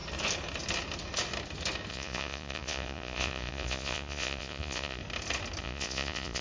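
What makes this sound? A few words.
rattling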